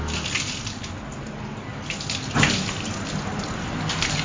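Water running and splashing as a wet dog is rinsed of shampoo, with a couple of sharper splashes partway through and near the end.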